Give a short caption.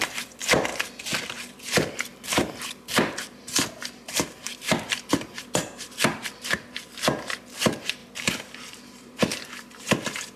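Black potato masher pounding thawed strawberries in a stainless steel bowl.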